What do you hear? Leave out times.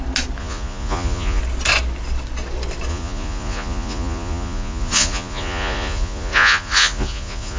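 Sprue nippers snipping plastic model-kit parts off the sprue: several sharp clicks.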